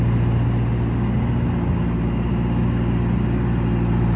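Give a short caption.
A 1956 Ford four-cylinder tractor with a loader and backhoe, its engine running steadily as it drives along.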